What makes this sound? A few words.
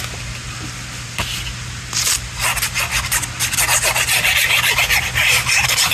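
paper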